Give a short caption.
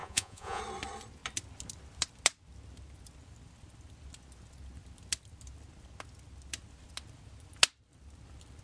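Wood fire burning in a fireplace, crackling with irregular sharp pops, several of them loud, over a low steady rumble, with a couple of brief stretches of hissing.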